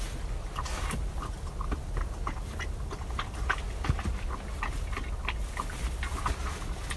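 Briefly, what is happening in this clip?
Eating with a spoon from a cup.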